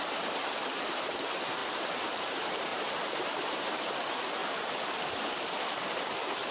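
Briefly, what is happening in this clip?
Mountain river rushing over boulders through shallow rapids: a steady, even rush of water.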